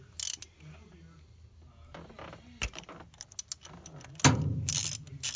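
Ratchet wrench clicking and metal tools clinking as spark plugs are unscrewed from the engine, in scattered short clicks with one louder clatter about four and a half seconds in.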